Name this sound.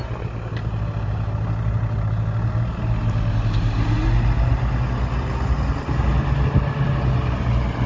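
diesel engine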